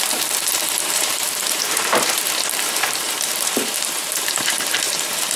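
Omelette frying in bacon grease on a Blackstone 17-inch electric griddle set to about 350°F: a steady sizzle with many small crackles.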